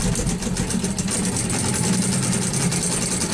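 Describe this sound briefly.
FUTON industrial sewing machine running, stitching a reinforcing double line along a seam.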